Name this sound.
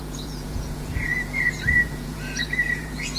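songbird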